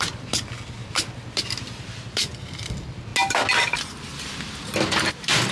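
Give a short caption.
A string of irregular sharp clinks and knocks of hard objects, with a few short rasping scrapes in between.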